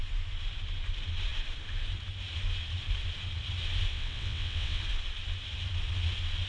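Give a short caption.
Wind buffeting an action camera's microphone as a mountain bike runs fast down a dirt trail, with tyre rumble and a steady high hiss throughout.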